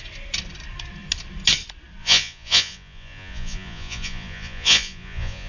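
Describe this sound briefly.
Pneumatic framing nailer firing nails into wooden framing: five sharp shots at uneven intervals, with lighter clicks and knocks between them.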